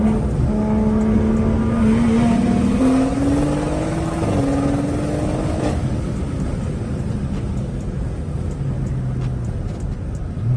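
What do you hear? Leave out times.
BMW 340i's turbocharged B58 inline-six, fitted with a big single Garrett turbo, pulling hard through the gears, heard from inside the cabin.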